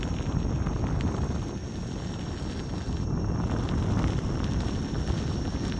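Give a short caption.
Wind rushing over the microphone mixed with tyre rumble from a Gotway MSuper3 electric unicycle rolling at speed along a gravel path, swelling and easing in loudness, with a thin steady high whine throughout.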